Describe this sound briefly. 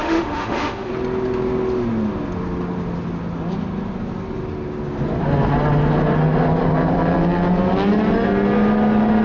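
Nissan R32 Skyline's turbocharged RB20 straight-six, fitted with a zenki R33 turbo at 0.9 bar boost, revving up and dropping back again and again as the car is driven hard through corners.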